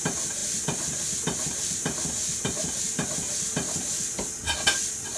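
Stuart 5A model steam engine running slowly: a steady hiss with a regular exhaust beat about three to four times a second. Its valve timing is being adjusted, and it runs slightly better but still not right.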